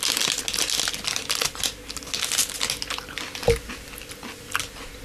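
Chocolate bar wrapper crinkling and rustling as it is handled, in a run of small crackles, with one soft thump about two-thirds of the way in.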